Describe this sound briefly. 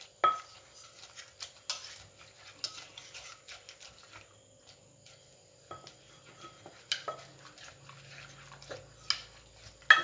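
Wooden pestle knocking against a clay mortar while a spoon scrapes and turns the mix, as the dressing for a Thai mango salad is pounded and stirred. Irregular knocks, some sharp with a short ring after them.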